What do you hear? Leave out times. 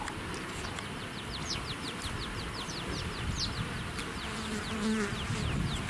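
Outdoor pasture ambience.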